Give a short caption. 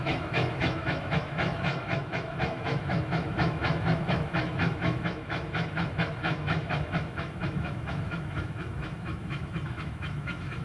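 Narrow-gauge steam locomotive working a train.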